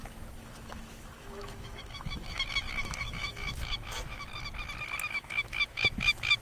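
A bird giving a rapid series of short, repeated calls, several a second, starting about two and a half seconds in and lasting about four seconds, over faint low background noise.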